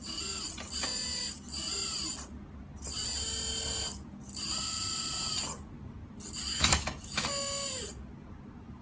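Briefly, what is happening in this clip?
Boom servo of a 1/16 Huina K336GC RC excavator whirring in about a dozen short bursts, some rising or falling in pitch, as it is driven back and forth from the transmitter after its servo arm was replaced. A few sharp clicks come in between.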